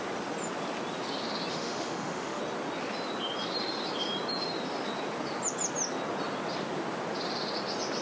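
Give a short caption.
Small birds chirping and twittering on and off throughout, over a steady hiss of outdoor background noise.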